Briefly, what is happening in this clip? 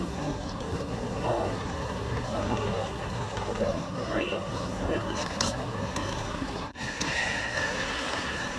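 Steady low outdoor rumble with faint voices in the background.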